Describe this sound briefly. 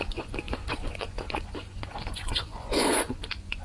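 Close-miked eating of thick noodles in spicy sauce: steady wet chewing, with several loud slurps as strands are sucked in.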